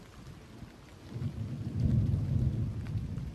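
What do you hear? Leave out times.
Heavy rain falling.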